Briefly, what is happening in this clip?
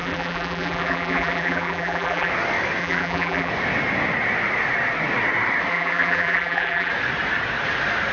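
Eurofighter Typhoon's twin turbofan engines on approach to land, a steady jet roar that grows louder as the aircraft nears.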